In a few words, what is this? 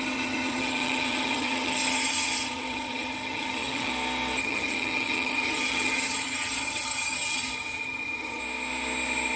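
power tool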